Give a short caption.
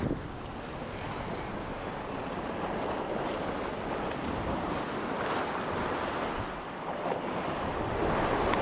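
Sea surf breaking and washing over a rocky shore ledge, with wind on the microphone.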